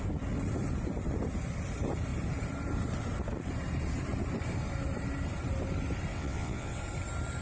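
Sumitomo hydraulic excavator's diesel engine running steadily as it digs and swings, with wind on the microphone.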